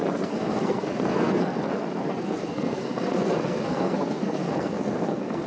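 Wind blowing on the microphone: a steady, low rushing noise with no pitch or rhythm.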